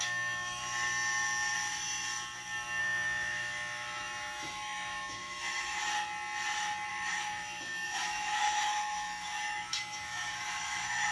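Electric hair clippers buzzing steadily while cutting hair.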